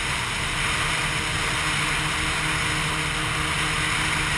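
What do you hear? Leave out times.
Wind rushing over a camera on a moving motorcycle at highway speed, with the bike's engine running steadily underneath at a near-constant pitch.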